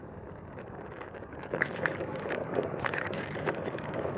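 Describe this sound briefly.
Steady wind and road noise picked up by a camera on the handlebars of a road bike rolling along in a group ride.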